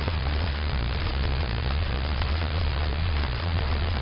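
Steady hiss with a low steady hum: the background noise of an old film soundtrack.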